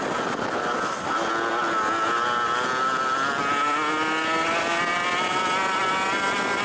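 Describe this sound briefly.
Two-stroke racing kart engine heard onboard at high revs.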